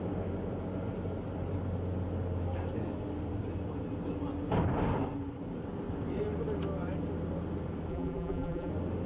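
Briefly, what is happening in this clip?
Car engine and road noise heard from inside the moving car's cabin: a steady low drone whose pitch shifts slowly.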